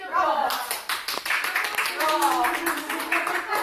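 A small group clapping, the claps starting about half a second in and running on fast and uneven, with voices calling out over them.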